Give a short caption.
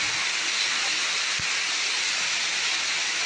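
Heavy rain mixed with hail falling on pavement and standing water: a steady hiss, with a few low thuds.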